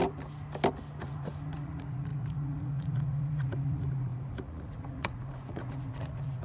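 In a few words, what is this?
screwdriver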